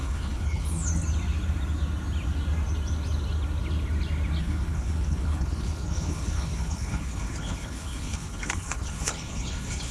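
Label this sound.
train horn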